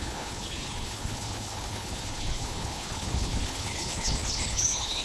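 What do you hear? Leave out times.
Outdoor ambience of small birds calling in short chirps and trills over a steady low rumble.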